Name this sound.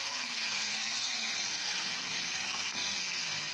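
wind-up motor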